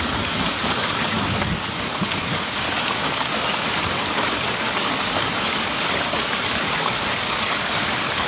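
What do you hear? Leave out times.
Severe hail pelting down in a dense, steady clatter.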